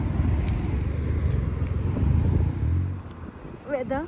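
Road traffic on a busy street: a loud low rumble of passing vehicles that drops away sharply about three seconds in.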